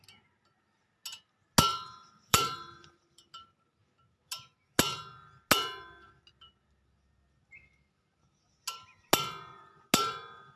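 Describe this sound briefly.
About twenty hard metal-on-metal strikes on a Ford Ranger's front brake disc rotor, each ringing briefly at the same pitch, coming in clusters with pauses between. The blows are being used to knock the rusted rotor loose from the hub.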